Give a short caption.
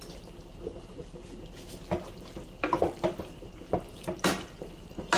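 Wooden spoon stirring macaroni, vegetables and cheese sauce in a pot: wet squelching of the pasta, with scattered sharp knocks of the spoon against the pot.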